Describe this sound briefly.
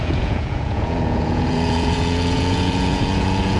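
Turbocharged Honda Civic four-cylinder engine under hard acceleration.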